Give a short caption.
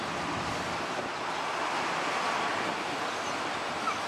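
Diesel locomotive horns blowing as trains pass close, the horn dropping in pitch as the locomotive goes by, with the rumble and rail clatter of the passing train.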